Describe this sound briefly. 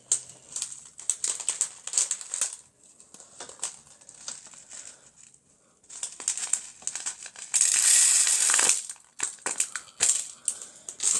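Crinkling and clicking of a small plastic packet of beads being handled and emptied into a toy slime maker's compartment.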